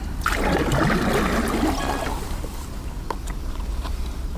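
Kayak paddle strokes in calm river water: the blade dipping and pulling through with splashing and dripping, loudest in the first couple of seconds, over a steady low rumble.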